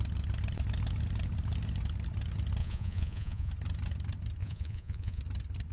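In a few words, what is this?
engine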